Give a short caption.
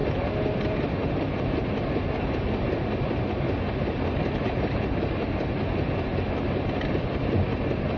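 110 hp Case steam traction engine running on a brake under load, its stack exhaust beating steadily.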